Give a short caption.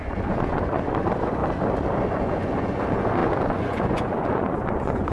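Wind buffeting the microphone and water rushing past a moving motorboat, with its engine running underneath.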